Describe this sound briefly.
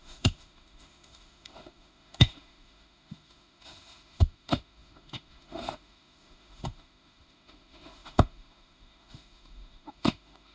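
Pickaxe and hoe striking dry, stony soil.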